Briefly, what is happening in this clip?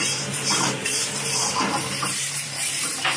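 Metal ladle stirring and scraping around an iron wok of thick sauce, with scattered clinks of metal on metal over a steady low hum.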